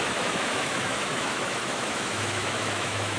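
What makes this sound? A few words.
rushing noise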